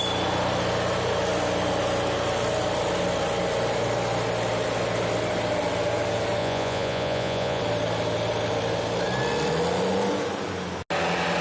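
Diesel engines of a Preet tractor and a Hindustan tractor running hard under load as they pull against each other in a tractor tug-of-war. Their note is steady, with one engine's pitch rising briefly about nine and a half seconds in.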